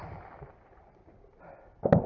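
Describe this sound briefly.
Close automatic gunfire in short bursts, each a rapid run of sharp shots.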